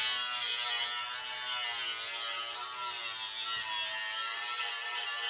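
Cordless angle grinder grinding steel, a steady high whine with the hiss of the disc on metal. The pitch wavers and dips slightly about halfway through as the disc is pressed into the work.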